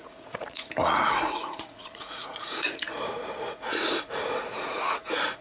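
Close-up eating sounds of a man chewing ramen noodles, with a louder, airy slurp just over half a second in and a sharp click around two and a half seconds in.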